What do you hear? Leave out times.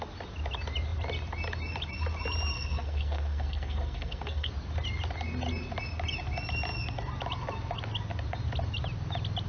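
A brood of ducklings peeping softly and continually while they feed.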